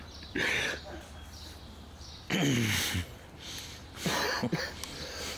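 Short, wordless bursts of a person's voice: throat-clearing and cough-like sounds, with one falling vocal sound about two and a half seconds in.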